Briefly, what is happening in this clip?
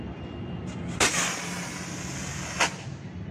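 Diwali rocket firework tied to a kite going off.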